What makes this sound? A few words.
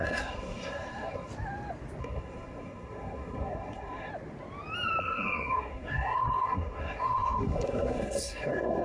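puppy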